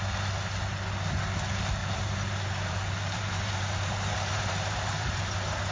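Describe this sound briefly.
Broussard 223 wholestalk sugarcane harvester's diesel engine running steadily under load as it cuts through standing cane, with a steady low engine hum and a rushing mechanical noise, growing gradually louder as it comes closer.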